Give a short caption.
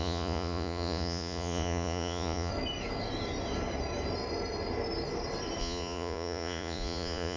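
Train wheels squealing on steel rails, a high wavering squeal that keeps rising and falling over the steady rumble of the train rolling along.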